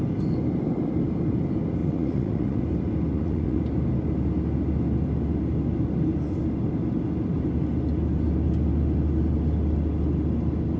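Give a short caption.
Cabin noise inside a Boeing 737-800 in flight, heard from a window seat over the right wing: a steady rush of its CFM56-7B engines and the air streaming past the fuselage.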